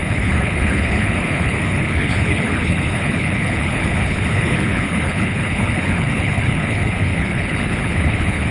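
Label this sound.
wind noise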